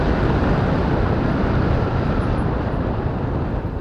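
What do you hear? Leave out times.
Wind rushing over the microphone with a motorcycle engine running underneath while riding at speed.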